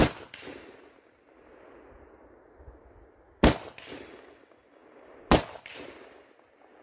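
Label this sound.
gunshot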